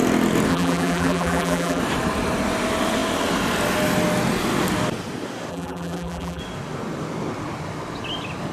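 Jet engine noise from an airliner climbing out after takeoff, a steady drone that slowly fades. About five seconds in it drops abruptly to a quieter, more distant jet noise from the runway, with a few faint high chirps.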